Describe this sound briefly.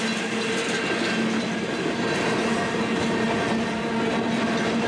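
Long freight train of covered hoppers and tank cars rolling past at speed, its wheels clattering steadily over the rails, with a steady low drone running underneath.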